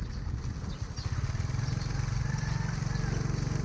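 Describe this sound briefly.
Motorbike engine running steadily while riding, with wind rumbling on the microphone.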